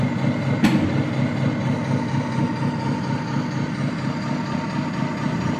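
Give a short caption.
Engine sound of an RC Scania R730 V8 model truck, a steady V8 diesel idle from its sound module.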